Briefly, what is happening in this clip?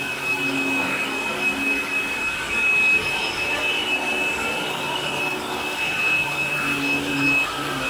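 Upright vacuum cleaner running over carpet: a steady high whine over a lower motor hum that shifts a little as it is pushed back and forth.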